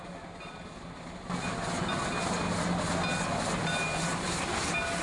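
West Side Flume and Lumber Co. No. 9, a Shay geared steam locomotive, standing with steam up: a steady hiss over a low hum, with a regular pulsing of about four beats a second. It gets suddenly louder about one and a half seconds in.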